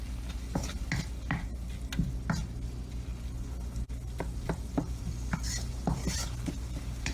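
Wooden spatula stirring ground pork in a wok, knocking and scraping against the pan at an uneven pace, with the meat sizzling as it fries.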